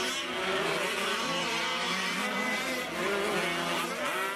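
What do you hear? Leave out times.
Several gas-powered 1/5-scale Losi 5ive-T RC trucks racing, their small two-stroke engines revving up and down over one another in constantly wavering, overlapping whines.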